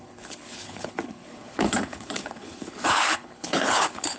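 Leather lace being pulled through the lacing holes of a Nike Diamond Pro J baseball glove during relacing: a sharp rustling snap about two seconds in, then two short rasps as the lace is drawn through, a little after three and four seconds in.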